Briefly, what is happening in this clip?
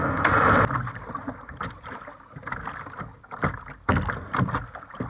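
Water slapping and splashing against a stand-up paddle board, close to the microphone on the deck, with irregular knocks and splashes from the paddle strokes.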